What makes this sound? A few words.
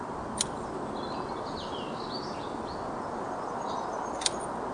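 secateurs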